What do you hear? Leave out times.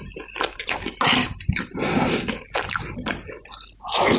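A person chewing food close to the microphone: soft, wet crunching and small mouth clicks throughout.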